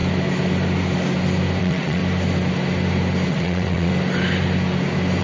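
A steady low machine hum from a running motor, wavering slightly a little faster than once a second.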